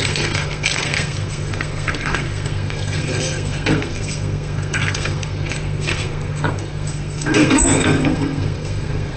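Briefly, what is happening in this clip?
Liquid poured into an aluminium saucepan on a gas stove.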